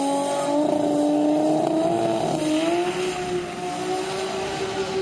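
Turbocharged 2JZ inline-six in a Toyota Celica drag car launching and pulling away down the strip. The engine note climbs slowly in pitch, steps up about three seconds in, and gets a little quieter as the car moves off.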